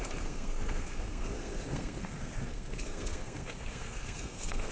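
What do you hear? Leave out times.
Mountain bike rolling fast down a dry dirt singletrack, with a constant clatter of knocks and rattles as it runs over bumps. Heavy wind rumble on the microphone runs under it.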